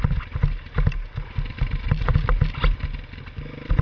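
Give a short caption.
Dirt bike engine revving up and easing off again and again as the bike is ridden. Heavy low wind buffeting and frequent knocks on the helmet-mounted camera often drown it out.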